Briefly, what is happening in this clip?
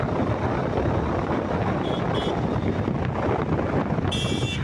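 Motorcycle riding at about 60 km/h, its engine and the wind rushing over the microphone making a steady, loud roar. A few short high-pitched beeps cut through near the two-thirds mark.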